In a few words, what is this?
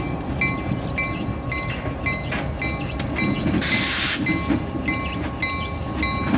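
locomotive bell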